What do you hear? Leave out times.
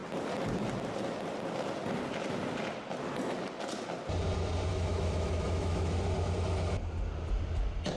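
Combat sound cutting abruptly between short takes.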